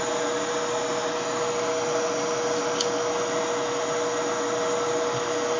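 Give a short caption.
Steady electric blower whir from soldering-bench equipment, with a constant hum pitch running through it.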